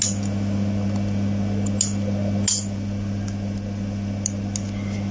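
Metal tweezers clicking against a phone's circuit board and parts during a charging-port repair: a few short, sharp clicks, two close together near the start and two more about one and a half to two and a half seconds in, over a steady low hum.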